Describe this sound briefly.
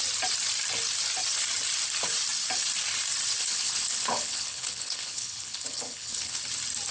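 Sliced onions and slit green chillies sizzling in hot oil in a frying pan, a steady hiss with a few light knocks as they are stirred.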